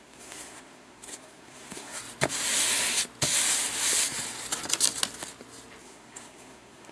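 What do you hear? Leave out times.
Hands rubbing and pressing cardstock against a cutting mat, smoothing a glued panel down onto a card: scratchy paper-on-paper rubbing in stretches.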